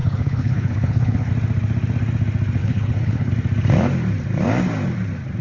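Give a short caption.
Home-built L-twin motorcycle engine running on both cylinders.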